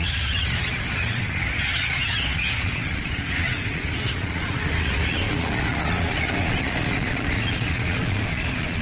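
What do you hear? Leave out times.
A flock of feral parrots squawking as they fly overhead.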